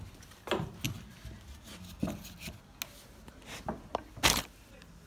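Handling noises with rustling and a scattered series of sharp knocks and clunks, the two loudest near the end.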